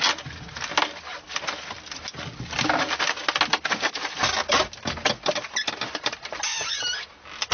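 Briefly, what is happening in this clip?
Rapid clicks, knocks and scraping rustles from handling and moving about.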